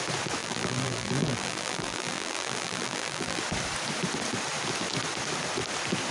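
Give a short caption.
Rain falling on the surface of a river pool: a steady hiss dotted with the sharp ticks of single drops.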